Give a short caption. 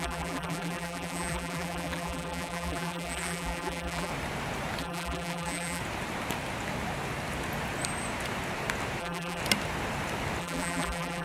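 Steady rain falling.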